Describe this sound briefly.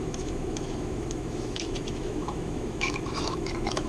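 A metal fork scraping and tapping wet cat food on a paper plate, a scatter of short scrapes and clicks.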